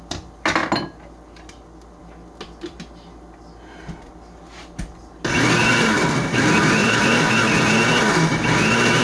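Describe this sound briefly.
A few light clicks.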